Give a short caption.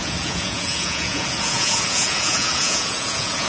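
Sawmill carriage band saw cutting a log: a steady, hissing noise from the blade running through the wood.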